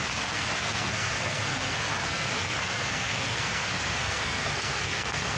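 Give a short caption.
Steady rain falling on forest foliage, an even hiss.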